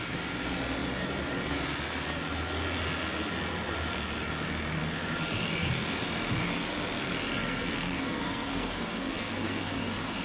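Electric dog grooming clipper running steadily, a constant motor hum.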